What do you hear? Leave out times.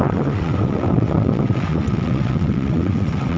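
Steady rush of floodwater pouring through the opened gates of a rain-filled dam, with wind buffeting the microphone.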